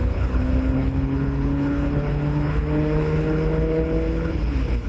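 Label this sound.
race car engine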